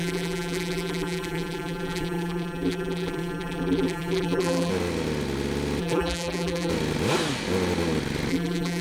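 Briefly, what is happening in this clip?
2023 BMW S1000RR's inline-four running on a cold start through a Racefit Growler X titanium end can, idling steadily.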